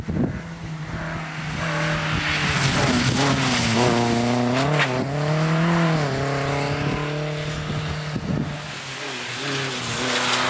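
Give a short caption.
MG ZR 160 rally car's 1.8-litre K-series VVC four-cylinder engine revving hard on a stage run, its note climbing and dropping with throttle and gear changes in two loud surges, with tyre noise on wet tarmac.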